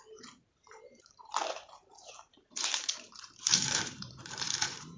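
A person eating crisp food: a few crunchy bites and chewing, the loudest bites in the second half.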